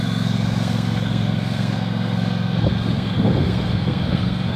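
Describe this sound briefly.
Husqvarna riding lawn mower's engine running steadily at one even speed as it is driven slowly across grass.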